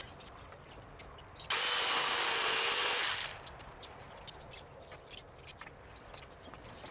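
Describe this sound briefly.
Power drill driving into the coop's wooden frame.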